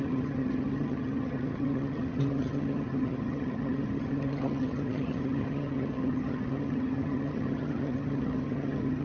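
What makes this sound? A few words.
electrical hum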